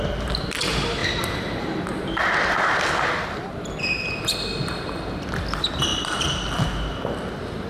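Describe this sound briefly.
Table tennis doubles rallies: the plastic ball clicking quickly back and forth off rubber-faced paddles and the table, in several bursts separated by short pauses between points. Rubber-soled shoes squeak on the court floor with short high chirps as the players move.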